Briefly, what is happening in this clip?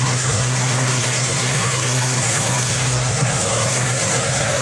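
A freight train passing close by: wagons rolling and clattering on the rails, with a few sharp clicks.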